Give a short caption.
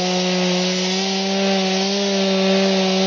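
Two-stroke chainsaw running at high revs, cutting into ice.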